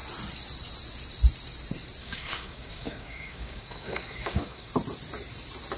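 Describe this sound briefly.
A steady, high-pitched insect chorus.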